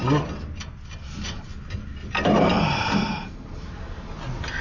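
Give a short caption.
Irregular scraping, rubbing and clunking of heavy metal parts being worked by hand.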